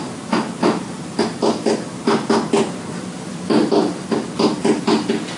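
Marker writing on a whiteboard: a quick run of short strokes and taps as words are written, with a brief pause in the middle.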